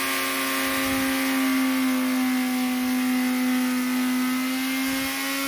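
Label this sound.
router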